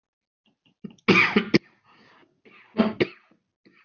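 A man coughing in two short bouts, about a second and a half apart.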